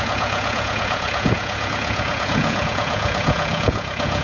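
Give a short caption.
Owatonna Mustang 1700 skid-steer loader's engine running just after start-up.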